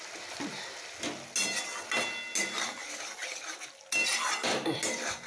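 Metal spatula scraping and clinking against a metal kadai as okra and potato sabji is stirred. The strokes come in two quick runs, starting about one and a half seconds in and again past the middle, each clink ringing briefly.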